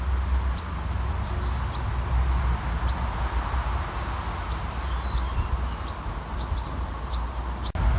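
Outdoor ambience: a low rumble of wind on the microphone, with scattered short, high bird chirps.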